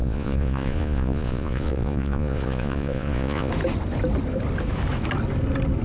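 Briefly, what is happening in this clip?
Water lapping and slapping against the hull of a fishing kayak, with small irregular splashes and wind rumbling on the microphone.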